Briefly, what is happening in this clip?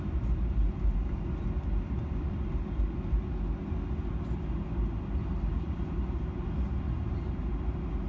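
Cabin noise inside a Boeing 737-900ER taxiing: a steady low rumble from its CFM56-7B engines at idle and from the wheels rolling on the taxiway.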